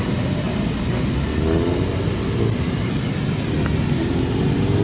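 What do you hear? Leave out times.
Steady rush of fountain jets and falling water, with traffic going past.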